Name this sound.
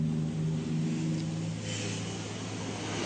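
truck engine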